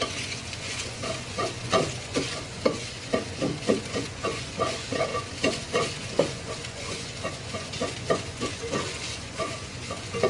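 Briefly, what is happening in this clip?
Fried rice sizzling in a nonstick wok while a plastic spatula stirs and turns it, with runs of quick scraping taps against the pan.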